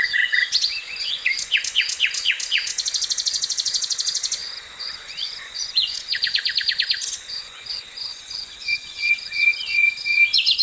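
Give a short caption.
A chorus of small birds chirping and trilling in quick runs of high notes over a steady high drone.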